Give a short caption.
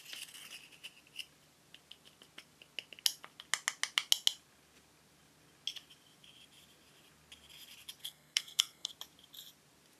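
A small metal spatula scraping and chipping pressed eyeshadow out of its compact: short scratchy strokes broken by sharp clicks of metal on the pan.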